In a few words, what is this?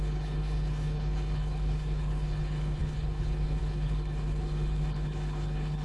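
mains hum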